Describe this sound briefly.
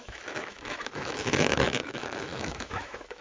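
Latex twisting balloons rubbing against each other as a 260 balloon is worked into a balloon sculpture.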